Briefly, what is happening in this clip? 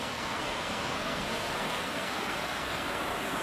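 Creek water rushing and splashing over rocks in a small rapid, a steady rush growing gradually louder.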